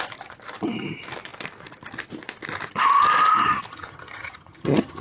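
Plastic ice cream wrapper crinkling as it is torn open and handled, with a short voice-like hum about three seconds in.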